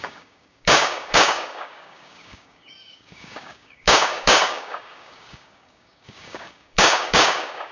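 Canik TTI Combat 9mm pistol fired in three controlled pairs: two quick shots under half a second apart, the pairs about three seconds apart.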